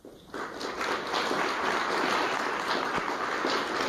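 Audience applauding: the clapping starts about half a second in and quickly builds to a steady, dense applause.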